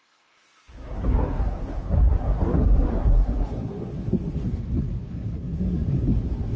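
Thunder rumbling over rain: a long, deep rumble starts about a second in, is loudest a couple of seconds later, and dies away near the end, leaving a faint hiss of rain.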